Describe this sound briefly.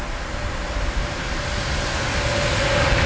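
Intermodal freight train of container and trailer wagons rolling past close by, the steady rumble of steel wheels on the rails.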